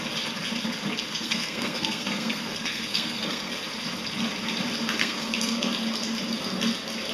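Rainwater cascading and dripping down a cave shaft, a steady splashing with many separate drops striking rock, the flow swollen after two days of heavy rain.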